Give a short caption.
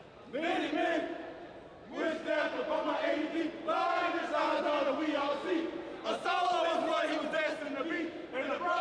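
A line of young men chanting and calling out together in unison.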